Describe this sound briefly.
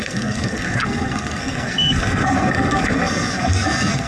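Scuba regulator breathing heard underwater.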